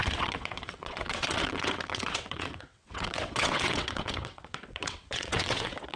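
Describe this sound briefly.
Clear plastic parts bags crinkling and rustling as they are handled, with sharp clicks throughout.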